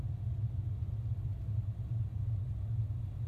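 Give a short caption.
Cockpit noise of a Dassault Falcon 7X in flight on approach: a steady low rumble of air and engines.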